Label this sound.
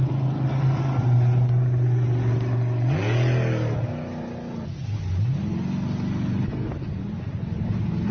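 boat engine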